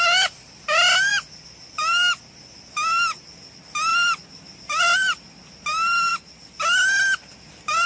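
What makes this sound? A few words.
ferret-badger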